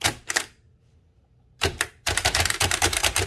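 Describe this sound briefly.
Antique Bennett typewriter, a tiny single-element machine with a type cylinder, typed at speed.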